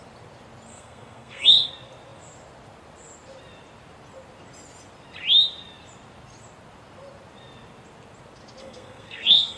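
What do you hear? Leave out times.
Male eastern towhee giving its alarm call.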